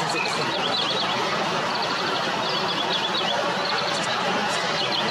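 Small songbirds chirping: short groups of rapid, high twittering notes every second or so, over a low steady background murmur.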